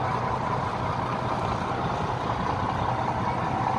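Fishing boat's engine running steadily, a constant drone with no change in speed.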